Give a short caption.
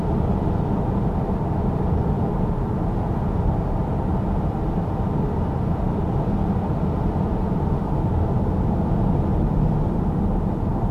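Inside the cabin of a BMW F30 330d at speed: the steady drone of its 3.0-litre straight-six turbodiesel mixed with road and tyre noise.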